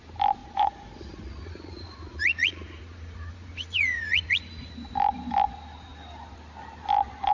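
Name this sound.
frog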